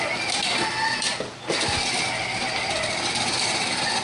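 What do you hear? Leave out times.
Battery-powered ride-on toy fire truck's small electric motor and gearbox whirring faintly as it drives.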